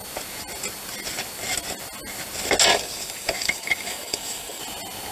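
Gloved hands handling and fitting a circuit board inside an inverter: faint rubbing and scattered small clicks, with one sharper, louder click just before the middle.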